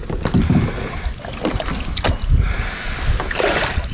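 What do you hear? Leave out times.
Water splashing with irregular knocks and clicks as a hooked fish is brought in and landed.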